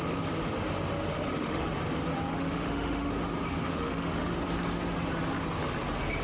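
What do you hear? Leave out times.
2006 Gillig low-floor hybrid bus with a Cummins ISB 5.9L diesel and Allison EP40 hybrid drive, under way and heard from inside the passenger cabin. Its drive runs steadily, with several tones that glide up and down as the bus speeds up and slows, and faint light ticks over the top.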